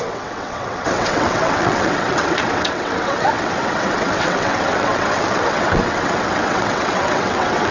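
Steady street traffic noise, with a single short thump about six seconds in.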